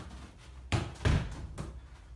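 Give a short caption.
A football is struck and rebounds in a small wooden-walled room, over and over, in a fast passing drill.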